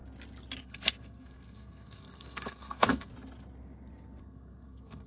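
A plastic drink bottle crinkling and clicking as it is handled, with a dense run of crackles and a few sharp clicks, loudest about half a second in and about two and a half seconds in. Underneath is the steady low road rumble of the car cabin.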